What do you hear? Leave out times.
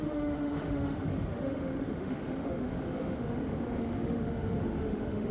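Moscow metro train of the 81-717/714 'Nomernoy' type pulling into the station and braking. Its traction motors whine in several tones that fall steadily in pitch as it slows, over continuous wheel and rail noise.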